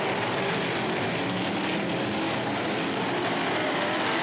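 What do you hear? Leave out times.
A pack of dirt-track modified race cars at full race pace, many engines running together loud and unbroken, their pitches rising and falling as cars accelerate and lift through the turns.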